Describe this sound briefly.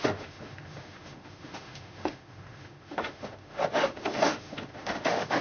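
Rustling and crackling of a woven plastic sack being torn open and pulled off a large cardboard box, with irregular knocks and scrapes as the cardboard box is handled.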